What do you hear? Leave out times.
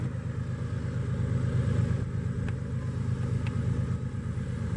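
CSX diesel freight locomotives' multi-note air horn blowing long, long, short, long for a grade crossing, over the steady low rumble of the diesel engines as the slow-moving train draws near.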